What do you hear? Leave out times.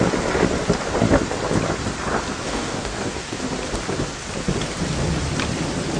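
Thunderstorm with steady rain and rolling thunder.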